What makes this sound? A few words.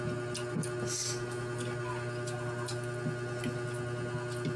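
eating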